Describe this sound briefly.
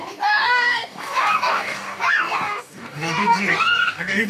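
Young children squealing, shrieking and laughing as they play a chase game.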